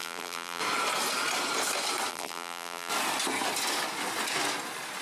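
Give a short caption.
Automated side-loader garbage truck working its lifting arm, engine and hydraulics running steadily throughout. Repeated knocks and clatter come from plastic wheeled trash carts being gripped, raised and dumped into the hopper.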